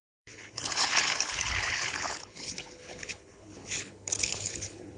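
A litter of puppies eating together, with crunching and chewing noises. A rustle runs through the first couple of seconds, then come scattered sharp clicks.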